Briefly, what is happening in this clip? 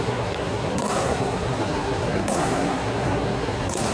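Honor guards' boot heels striking the marble floor in unison during a slow ceremonial march.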